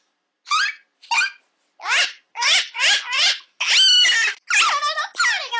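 A high, squeaky, pitch-shifted-sounding voice making short wordless squeals and laughs, about a dozen in quick succession with brief gaps between them.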